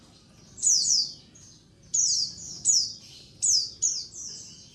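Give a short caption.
Female white-eye (pleci) calling noisily.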